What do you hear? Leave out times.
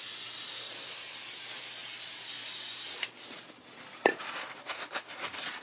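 Old brake pads and a screwdriver clinking and ringing against a metal AMG front brake caliper as the pads are pried out.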